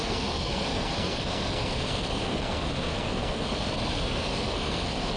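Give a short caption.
Fast white water of a monsoon-swollen rocky stream and waterfall, rushing steadily.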